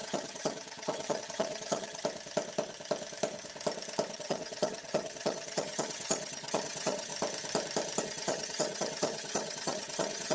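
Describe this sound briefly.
Maier vertical two-stroke butane model engine of about 1.5 cc running steadily on canned butane, a rapid, even popping from its firing strokes.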